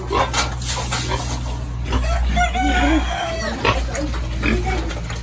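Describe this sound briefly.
Hungry pigs in a pen making calls.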